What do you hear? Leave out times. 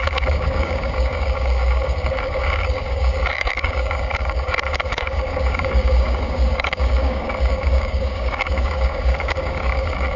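Wind buffeting the microphone of a camera mounted on a moving bicycle, heard as a steady rushing noise with a heavy low rumble.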